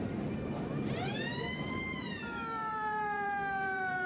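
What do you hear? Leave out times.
A mechanical siren is spun up quickly.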